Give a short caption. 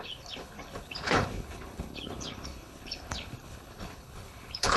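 Irregular sharp knocks, clicks and short scrapes of hand tools and solar-panel cable being handled on a corrugated metal roof, about a dozen in all and spaced unevenly.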